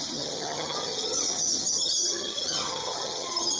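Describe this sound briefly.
Aviary birds chirping.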